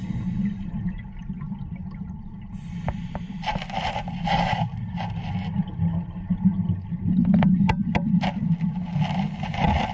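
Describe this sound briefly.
Underwater sound of a scuba diver's regulator breathing: a steady low rumble.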